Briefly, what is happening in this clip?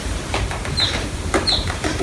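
A duckling peeping faintly: three short, high peeps, with soft footsteps on carpet between them.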